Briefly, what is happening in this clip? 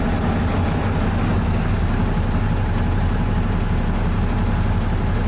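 Steady low engine hum and road-traffic noise heard from inside a vehicle, with a few faint clicks.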